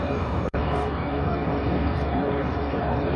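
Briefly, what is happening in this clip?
Small engine on a tank trailer's transfer pump running steadily, with a tractor engine idling underneath.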